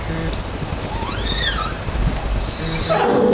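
A faint, high-pitched cry that rises and falls once, under a second long, about one and a half seconds in, against quiet room tone; a soft rustle of handling noise builds near the end.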